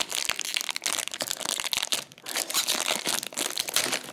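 Crinkling and crackling of a 2016-17 Upper Deck MVP hockey card pack's plastic wrapper as fingers pick and tear it open, with a brief pause about halfway through.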